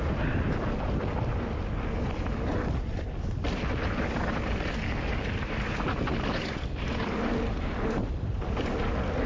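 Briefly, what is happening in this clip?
Mountain bike ridden fast down a dirt trail: wind buffeting the microphone over the steady rumble of tyres on dirt and gravel, broken by frequent short knocks and jolts as the bike runs over bumps.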